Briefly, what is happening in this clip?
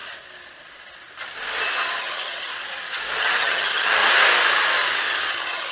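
2013 Hyundai Santa Fe Sport's 2.0-litre turbocharged inline-four being revved in neutral, heard from the open engine bay.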